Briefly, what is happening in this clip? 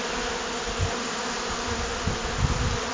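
A crowd of honey bees flying in front of their hives, making a dense, steady buzzing hum.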